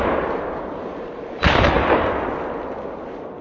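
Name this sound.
shotgun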